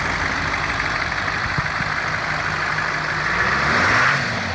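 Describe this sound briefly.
LLY Duramax 6.6-litre turbo-diesel V8 idling steadily with diesel clatter.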